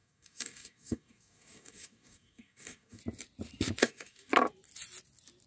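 An onion being cut by hand: a series of irregular, crisp cutting and rasping strokes.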